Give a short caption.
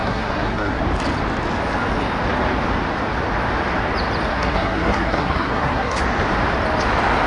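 Steady downtown street ambience.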